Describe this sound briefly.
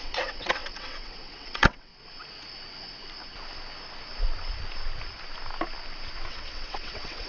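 Rainforest ambience.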